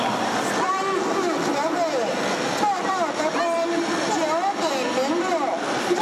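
Several voices shouting and calling out over a steady din of crowd noise, echoing in a large sports hall.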